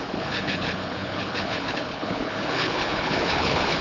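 Off-road 4x4 engine running as the vehicle drives, under an uneven rushing and clattering noise that gets louder about three seconds in.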